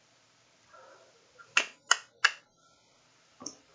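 Computer keyboard keystrokes: three sharp clicks about a third of a second apart near the middle, then one softer click near the end.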